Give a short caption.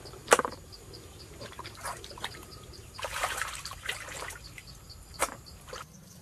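Wet, skinned frogs being handled and rinsed by hand in a concrete basin.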